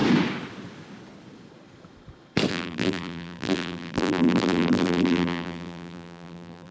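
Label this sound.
firework candle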